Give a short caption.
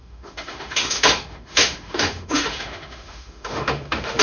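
Irregular knocks and clicks of parts and tools being handled during reassembly work.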